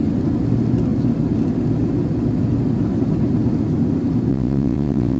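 Steady low rumble of an Airbus A380 in flight heard inside the passenger cabin: jet engine noise and airflow over the fuselage.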